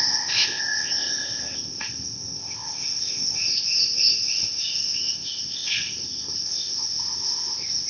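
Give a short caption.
Steady high-pitched chorus of crickets or other insects.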